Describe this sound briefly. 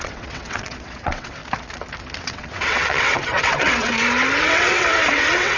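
A pile of old scrap televisions going up in flames.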